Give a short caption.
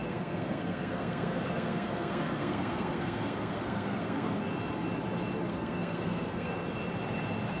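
Ringling Bros. and Barnum & Bailey circus train cars rolling past: a steady rumble of steel wheels on the rails.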